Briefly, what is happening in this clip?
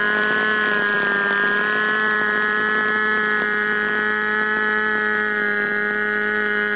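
Stihl two-stroke chainsaw ripping lengthwise along a santol log in a freehand milling cut, its engine held at steady high revs under load.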